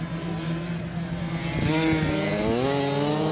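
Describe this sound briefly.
Several racing Honda Dio two-stroke scooters coming through a turn.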